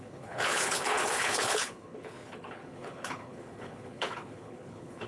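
Test leads with banana plugs being rummaged through and pulled out: a dense clatter of plastic and metal plugs knocking together for about a second, then a few single clicks.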